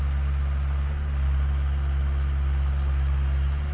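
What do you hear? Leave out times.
Compact excavator's diesel engine running steadily as it works, a constant low hum.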